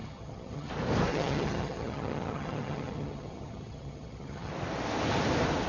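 Sea waves washing onto a sandy beach, two slow swells of surf that build and fade, one about a second in and another about four and a half to five and a half seconds in.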